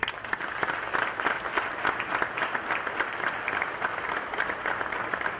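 Audience applauding: many hands clapping steadily, breaking out all at once.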